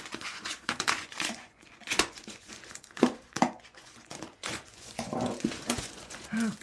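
Plastic bag being slit with a knife and pulled apart: crinkling and tearing plastic, with a few sharp clicks.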